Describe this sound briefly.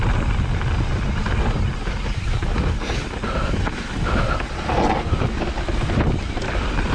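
Mountain bike riding fast down a dirt trail: constant wind buffeting the microphone over the tyres rumbling on the dirt, with the bike rattling and knocking over bumps.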